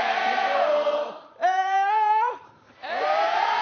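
Call-and-response singing: a man holds a long sung note, and a group of voices sings it back. It happens twice.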